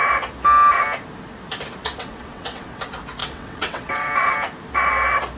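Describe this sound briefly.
Packet radio (AX.25) data bursts.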